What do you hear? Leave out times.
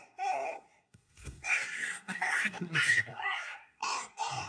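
A baby laughing in repeated bouts of giggles and belly laughs, broken by a few short pauses.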